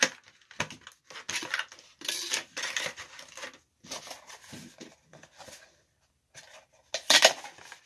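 Clear plastic packaging tray and cardboard insert being handled and pressed together: a run of irregular crinkles, clicks and rustles, with the sharpest click right at the start and a loud crinkle about seven seconds in.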